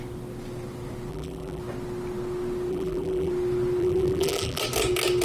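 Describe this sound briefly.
Ceiling fan motors running with a steady electric hum.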